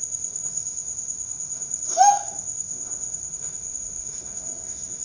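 Insect trilling, in the manner of a cricket: a steady, high-pitched chirr that pulses rapidly without a break. A short voice sound cuts in briefly about two seconds in.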